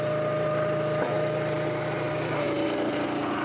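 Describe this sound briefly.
A Wolfe Ridge 35 HO hydraulic log splitter splitting ash rounds.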